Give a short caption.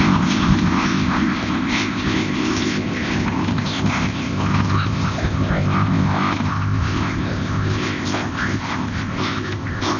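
Several motocross bike engines running and revving at once, their pitch rising and falling as the bikes race around a dirt track.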